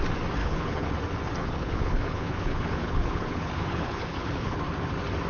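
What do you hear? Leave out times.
A boat motor idling steadily.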